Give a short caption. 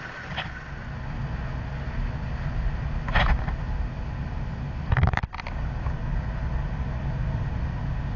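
Chevrolet Blazer driving on a wet road: steady engine and road rumble.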